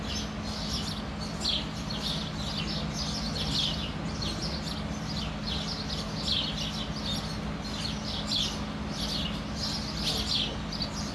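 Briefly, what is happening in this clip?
A small bird chirping in short, quick calls again and again, over a steady low hum.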